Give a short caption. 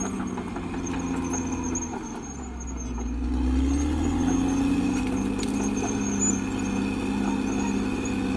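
Caterpillar D6R XL crawler bulldozer's diesel engine running under load, its pitch dropping and climbing back several times as the load changes.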